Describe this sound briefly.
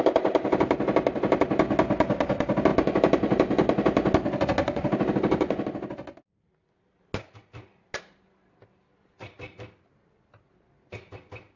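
Dent-puller spot welder (spotter) firing on a zigzag pulling wire against a steel car tailgate.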